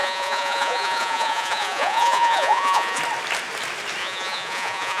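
Audience applauding, with several high-pitched held cries and whoops that rise and fall over the clapping, loudest about one and a half to two and a half seconds in.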